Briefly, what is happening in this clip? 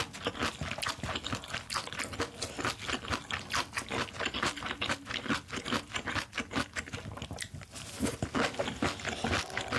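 Close-miked chewing of crunchy kimchi and rice.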